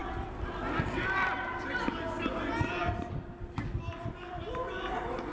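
Open-air shouting from football players and spectators: short, loud calls that rise and fall in pitch, over a steady murmur. A single sharp knock comes about three and a half seconds in.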